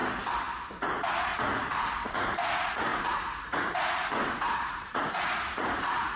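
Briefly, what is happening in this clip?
Table tennis rally: the celluloid/plastic ball clicking in a quick, even series off the table and the rubber-faced bats, one of them faced with antispin rubber.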